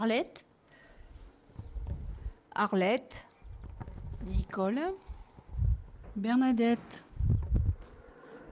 20 avenue Jean Moulin
Espace Multimédia Itinérant